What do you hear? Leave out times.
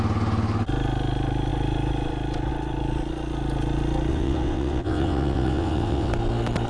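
Small pit bike engine running under way.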